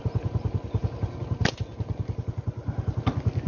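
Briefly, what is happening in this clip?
A small engine running, its firing beats evenly spaced and low.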